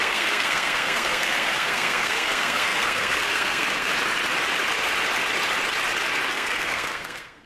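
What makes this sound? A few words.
applause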